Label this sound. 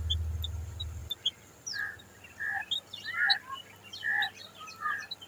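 bird chicks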